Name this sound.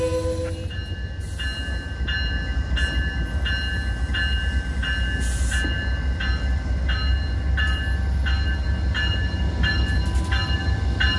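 train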